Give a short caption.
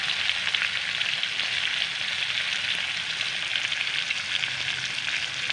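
Pieces of pork liver frying in hot oil in a pan.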